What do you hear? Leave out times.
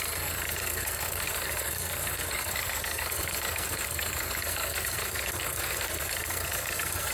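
Ford Model A's four-cylinder flathead engine idling steadily at a low idle, just set down at the Zenith carburetor.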